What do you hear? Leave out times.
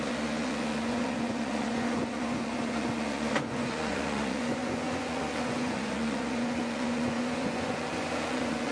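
Wheel loader's diesel engine running steadily close by, a constant drone over noise.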